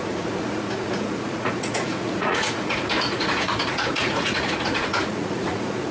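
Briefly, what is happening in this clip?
Typing on a computer keyboard.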